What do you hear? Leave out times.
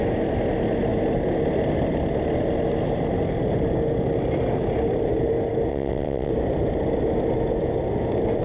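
Diesel engines of a Claas Lexion 460 combine harvester and a John Deere 6420 tractor running steadily under load while harvesting barley, a continuous engine drone over the rough sound of the machinery working.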